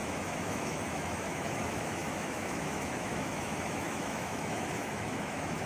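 Heavy rain falling in a steady downpour, a dense, even hiss of water on the terrace and the leaves of potted plants. The hiss turns slightly duller near the end.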